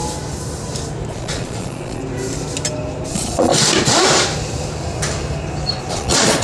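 Two short bursts of scraping and rubbing as an opened angle grinder is handled and shifted on the floor, the first about three and a half seconds in and the second near the end, each with a squeaky pitch that rises and falls.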